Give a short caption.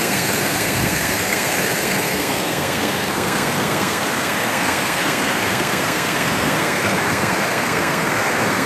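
Waterfall pouring.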